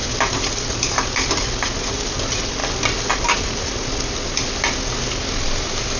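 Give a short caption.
Chopped onions dropped into hot oil in a kadai, sizzling steadily as they fry. A steel spatula stirs them, clicking and scraping against the pan many times, most often in the first two-thirds.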